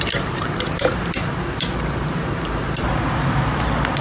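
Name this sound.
espresso machine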